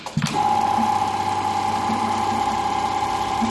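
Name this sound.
buttonhole machine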